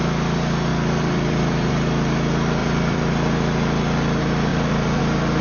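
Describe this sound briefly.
Wood-Mizer LT15 GO portable band sawmill running steadily, its gas engine driving the band blade through a pine cant.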